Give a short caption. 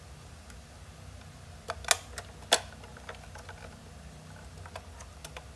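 Hard plastic clicks and knocks from a toy garbage truck being handled and turned in the hands.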